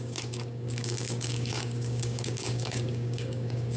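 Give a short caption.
A blue plastic Mini Brands capsule being handled and pried apart: clicks, snaps and plastic rubbing, with wrapper crinkling.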